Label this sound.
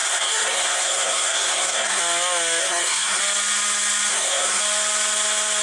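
electric motor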